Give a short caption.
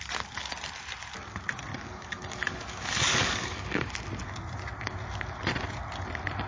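Zucchini plant leaves and stems rustling and crackling as a hand pushes through them and handles the flowers, with several sharp clicks.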